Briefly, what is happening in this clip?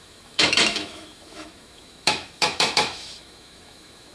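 A utensil tapping and scraping against a nonstick frying pan as cooked peppers are scraped out, a string of sharp separate taps.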